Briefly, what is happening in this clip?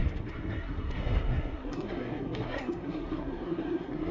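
A mountain bike rolling along a tarmac street: steady tyre noise and rattle.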